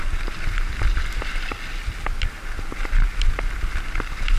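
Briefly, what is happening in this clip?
Mountain bike rolling fast over a dirt and gravel track: rumble and buffeting of wind on the camera's microphone, tyre noise, and frequent sharp clicks and rattles from the bike over bumps.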